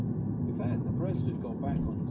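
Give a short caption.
Car cabin road noise with a steady engine hum, under a radio news report playing a recording from a crowd, with voices shouting and calling out at irregular moments.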